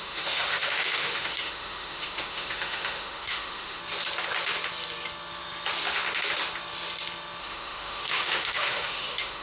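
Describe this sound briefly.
Sewer inspection camera's push cable being fed into a drain line: irregular scraping and rattling bursts with a few sharp clicks, over a steady low hum.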